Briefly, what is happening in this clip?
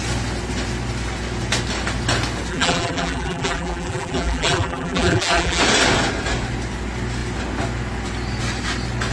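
Plastic spatula scraping and tapping against a skillet as a quesadilla is worked in the pan.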